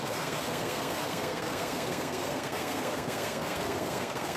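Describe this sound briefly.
Long strings of firecrackers laid on the ground going off in a dense, unbroken crackle of rapid bangs, with only a few momentary lulls.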